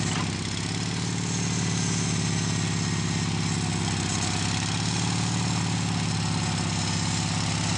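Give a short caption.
Kohler gas-powered V-twin engine of a Spyder piggyback forklift running steadily while the forks are raised and the wheels are moved on the hydraulics.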